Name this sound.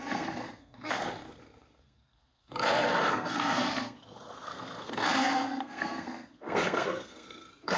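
creature roar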